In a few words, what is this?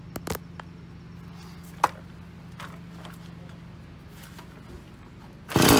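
chainsaw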